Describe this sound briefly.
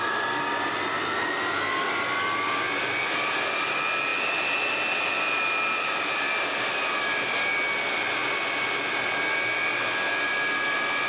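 Mirage III's SNECMA Atar 09C turbojet spooling up after start, heard in the cockpit.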